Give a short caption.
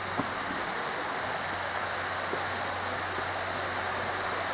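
Waterfall pouring down a rock face into a pool, a steady, unbroken rush of falling water.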